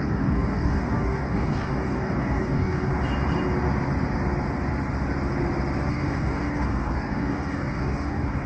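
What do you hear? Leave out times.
Heavy-haul truck's diesel engine running steadily as the rig moves slowly.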